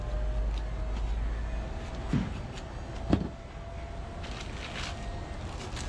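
A low rumble that drops away about one and a half seconds in, two short sharp sounds in the middle, and a plastic bag rustling near the end.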